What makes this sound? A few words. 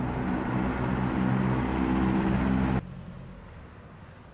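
road traffic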